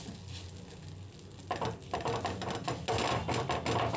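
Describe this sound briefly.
A hand patting and pressing soft finger-millet (ragi) roti dough flat onto an oiled tawa, a run of quick irregular slaps and wet smearing strokes.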